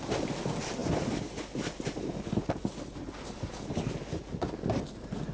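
Dry leaf litter rustling and crackling in irregular bursts as it is spread by hand over packed snow, laying the insulating leaf layer between snow strata in an ice pit.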